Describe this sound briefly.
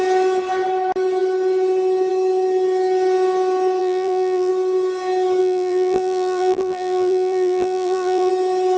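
A loud, steady drone held on one pitch with overtones above it, over an even hiss, with faint clicks now and then.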